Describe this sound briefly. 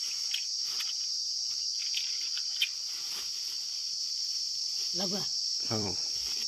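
A steady, high-pitched drone of insects.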